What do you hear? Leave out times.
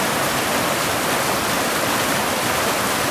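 Waterfall: water falling and rushing in a steady, unbroken hiss-like rush, strongest in the mid range, with no changes or separate sounds.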